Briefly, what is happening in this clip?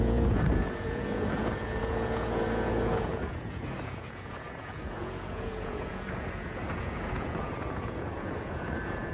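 Polaris RZR side-by-side buggy's engine revving up and down as it drives over sand dunes, in several rising and falling surges.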